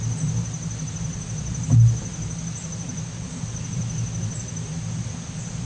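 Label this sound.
insects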